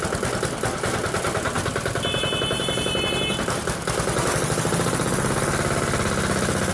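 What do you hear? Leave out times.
Buffalo 10 tractor engine running with a rapid, even beat.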